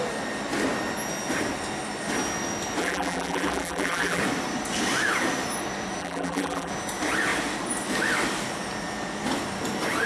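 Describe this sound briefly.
Reflow oven running with its wire-mesh conveyor belt moving.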